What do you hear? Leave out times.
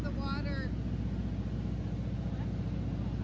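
Steady, unchanging drone of a light high-wing airplane's engine and propeller in cruise, heard from inside the cabin.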